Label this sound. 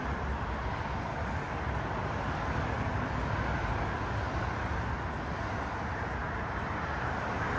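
traffic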